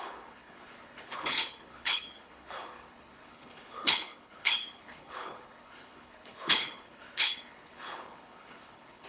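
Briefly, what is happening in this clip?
Metal clinks from a pair of plate-loaded dumbbells knocking and rattling with each rep, mixed with a man's hard exercise breathing.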